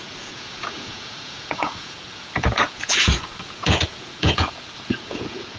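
Computer keyboard keys and mouse clicks. A few scattered clicks come first, then a quick flurry about two and a half seconds in, and the sharpest key presses about three and a half and four seconds in.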